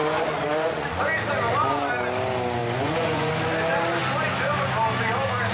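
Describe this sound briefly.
Race car engines with their rear tyres replaced by steel-plated 'ski' rims, running and revving steadily.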